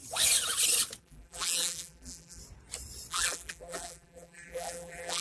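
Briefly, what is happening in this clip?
Redcat Everest Gen7 Pro RC crawler's electric motor and geared drivetrain whirring in about six short throttle bursts as it climbs a steep dirt mound, the pitch rising and falling within each burst.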